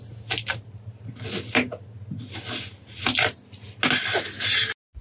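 Knife slicing through kinetic sand: a series of gritty, crunchy cuts, with a sharp click about one and a half seconds in and the longest cut near the end, then the sound cuts off abruptly.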